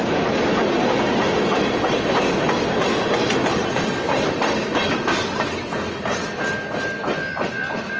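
Boxcars of a freight train rolling past, their wheels clacking rhythmically over rail joints; the rolling fades over the second half as the last cars clear. From about six and a half seconds in, the grade-crossing warning bell rings with a steady high tone.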